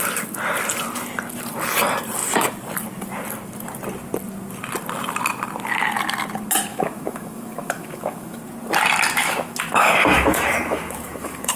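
Close-miked eating sounds: biting into and chewing spicy fried chicken, with wet mouth clicks and crunches. About halfway through there is a pause to drink from a glass of water.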